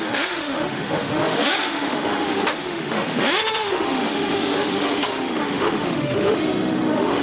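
Several sport motorcycle engines revving in repeated blips, their pitch rising and falling and overlapping, with a few short sharp cracks.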